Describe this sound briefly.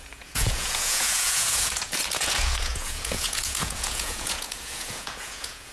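Packaging being handled.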